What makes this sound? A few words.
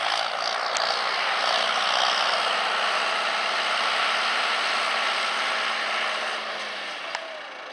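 tractor engine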